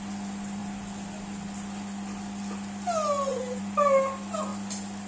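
A dog whining: two short falling whines a little past halfway, then a faint third, over a steady low hum.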